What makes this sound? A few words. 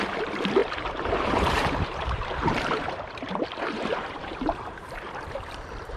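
wading water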